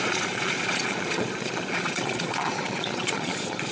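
Water trickling and splashing around a small boat as a fishing net is handled with a wooden pole, with a few short knocks scattered through.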